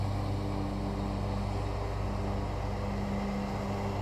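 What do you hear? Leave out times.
Scag Cheetah zero-turn riding mower running steadily while cutting grass, a continuous engine hum.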